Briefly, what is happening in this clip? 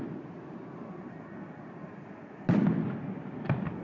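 Aerial fireworks shells bursting.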